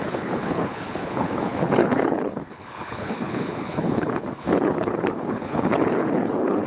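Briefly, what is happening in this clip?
Buzz of a Parkzone UM P-51D micro RC plane's small electric motor and propeller in flight, mixed with gusting wind.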